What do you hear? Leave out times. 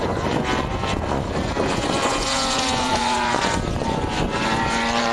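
Gas-powered radio-controlled model float plane flying, its propeller engine running steadily with the pitch rising and falling several times.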